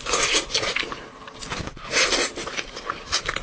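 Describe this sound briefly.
Close-miked eating of glazed pig's trotters: chewing, biting and lip smacks in a dense, irregular stream of small clicks and smacks.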